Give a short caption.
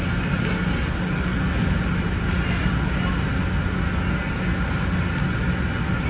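A train's steady, continuous rumble with a constant low hum and a thin steady tone above it.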